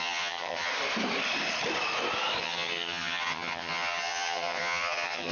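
Several radio-controlled UTV trucks racing together: the overlapping whine of their electric motors rises and falls with the throttle over the rush of tyres on concrete. A sharp knock comes about three and a half seconds in.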